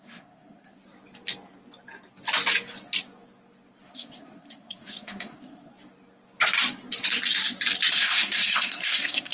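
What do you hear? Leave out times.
Trading cards handled with a few light clicks.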